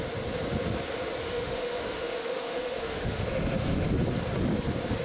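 Wind buffeting the camera's microphone: an uneven low rumble that eases off for a couple of seconds partway through and then picks up again, over a steady faint hum.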